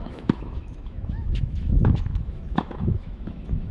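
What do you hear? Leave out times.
Tennis ball struck by racquets and bouncing on a hard court during a rally.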